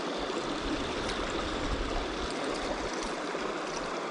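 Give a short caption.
River water running steadily in an even rush.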